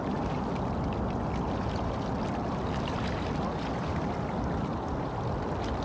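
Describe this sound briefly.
Steady low rushing noise of wind buffeting the microphone.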